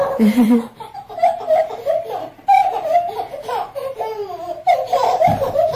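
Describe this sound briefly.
A young child laughing hard in long runs of high giggles.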